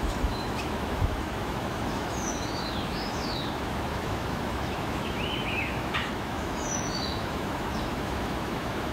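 Steady outdoor background hiss with short bird calls, several quick chirps and gliding notes, starting about two seconds in and again around the middle.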